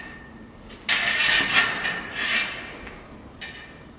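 Steel saber blades scraping along each other in binds during thrusts: a sharp clash at the start, then a long grating slide about a second in and shorter ones after it, with a faint ring from the steel.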